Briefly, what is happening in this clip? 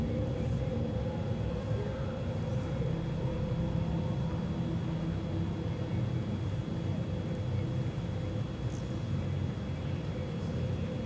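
Steady low rumble with a constant hum, from the onboard camera audio of a Falcon 9 first stage during its flight.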